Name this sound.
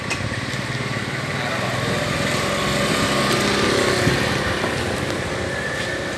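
engine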